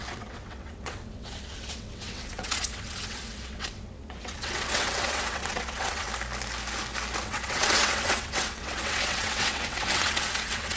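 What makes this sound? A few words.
paper wrapper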